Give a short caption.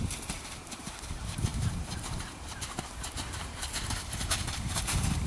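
Hoofbeats of a horse circling on a long line at a trot and canter over an arena's sand footing, a quick patter of hoof strikes.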